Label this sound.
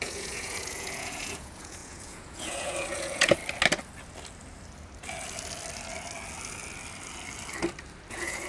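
hose water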